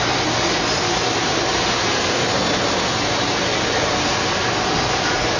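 Jeffer JF-200 carbide tool grinder grinding the teeth of a circular saw blade, its wheel running wet with coolant spray: a steady, even hiss.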